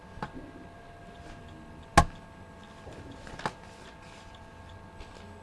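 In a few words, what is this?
knock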